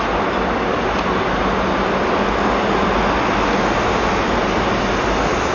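Steady, even background noise of road traffic, with a faint low hum.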